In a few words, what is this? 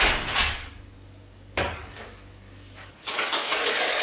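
clinks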